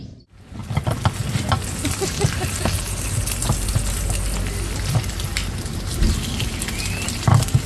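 Eggs frying in a small pan on a portable camping stove: steady sizzling with many small crackles, starting about a second in, with a silicone spatula working in the pan. One sharper knock comes about seven and a half seconds in.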